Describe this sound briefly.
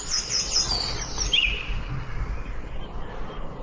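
Songbirds singing, several at once, in quick runs of repeated short chirps and trills.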